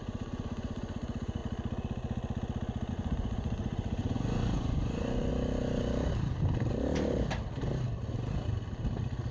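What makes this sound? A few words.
motorcycle engine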